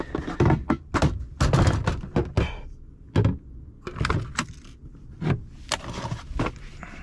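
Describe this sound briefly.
Cooking gear and small items being handled close by: an irregular string of knocks, clinks and thunks, with a few short stretches of rustling.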